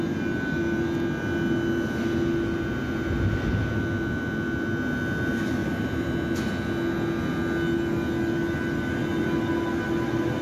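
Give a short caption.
Athens Metro Line 2 train at the platform with a steady electrical hum.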